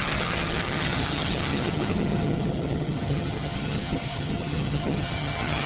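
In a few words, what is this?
crossing bell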